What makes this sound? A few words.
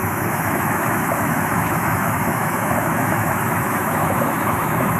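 waterfall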